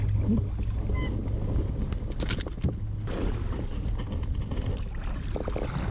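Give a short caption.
Wind rumbling steadily on the microphone.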